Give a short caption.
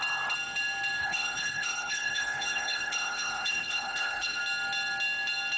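A 1949 General Electric diesel locomotive on two-foot narrow-gauge track runs past pulling passenger coaches, with a steady engine drone and whine throughout.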